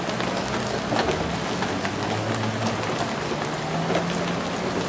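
Steady rain falling, with the patter of single drops striking surfaces close by, over a faint low hum.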